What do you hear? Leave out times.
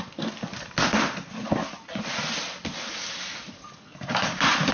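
Packing tape being slit and ripped off a cardboard box: a few rasping tears.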